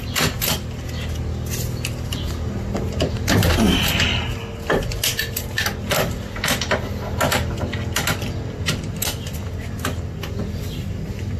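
Irregular metal clicks and taps of a brake pad being worked loose and pulled out of a 2014 Cadillac CTS's caliper bracket, with one louder knock about three and a half seconds in. A faint low hum runs underneath.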